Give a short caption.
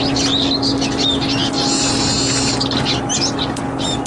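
Small songbirds, finches and tits, chirping and calling in quick, overlapping high notes around a seed feeder. A steady low hum runs underneath.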